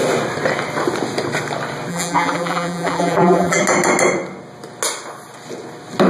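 Kitchen utensils clinking: a metal spoon tapping and scraping against a small glass jar and an open tin can. There are scattered sharp clicks, with a quick run of them about three and a half seconds in.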